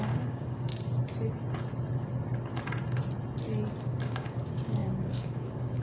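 Coins clicking against one another, many small irregular clicks as they are counted by hand, over a steady low hum.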